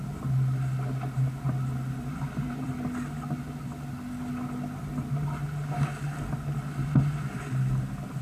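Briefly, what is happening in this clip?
Sailboat under way through choppy water: water rushing and splashing along the hull.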